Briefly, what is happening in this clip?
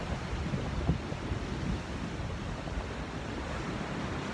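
Ocean surf washing steadily onto the beach, with a little wind on the microphone.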